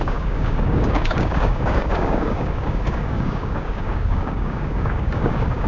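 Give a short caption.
Wind buffeting the microphone while a fat bike is ridden fast over a snowy trail: a steady heavy rumble from the wind and the fat tyres rolling on snow, with a few sharp clicks and rattles from the bike.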